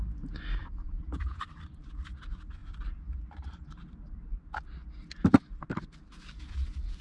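Light scrapes and clicks of water pump pliers gripping and tightening the plastic cable gland on a weatherproof socket box, with one sharper click about five seconds in.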